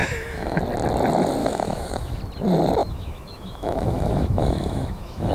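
A sleeping baby snoring softly in uneven, rough breaths. A sharp tap comes near the end.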